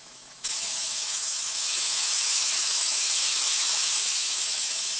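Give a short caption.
Battered chicken breast pieces deep-frying in hot oil: a steady sizzling hiss.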